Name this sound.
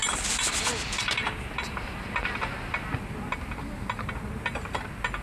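child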